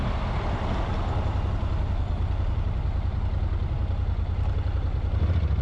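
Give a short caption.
Honda motorcycle engine running on the move, a steady low drone under wind and road noise.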